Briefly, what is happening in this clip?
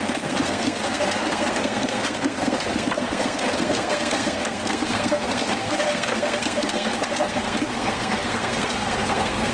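A small motor running steadily.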